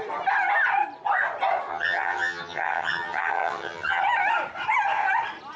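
Several dogs fighting, with rapid, repeated barks and yelps coming several times a second.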